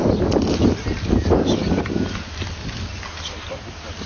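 Wind buffeting the microphone in uneven low gusts, strongest in the first two seconds and then easing off, with indistinct voices beneath.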